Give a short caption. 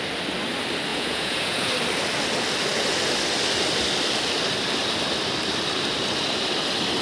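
Mountain stream rushing over rocks in a small waterfall.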